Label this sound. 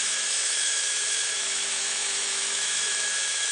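belt grinder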